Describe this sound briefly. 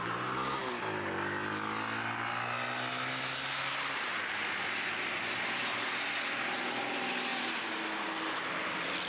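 Road traffic passing close by.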